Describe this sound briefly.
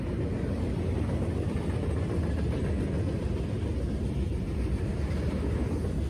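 Freight cars of a Norfolk Southern train rolling past: steel wheels running on the rails, a steady sound.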